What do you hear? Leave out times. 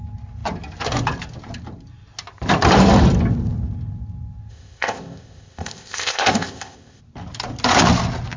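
Metal breaking apart.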